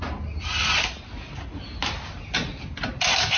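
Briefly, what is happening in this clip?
Scattered clicks and knocks of metal parts being handled.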